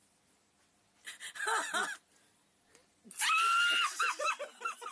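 Laughter starts about a second in. Near the middle comes a loud, high-pitched shriek held at a steady pitch for about a second, which breaks into fits of laughter.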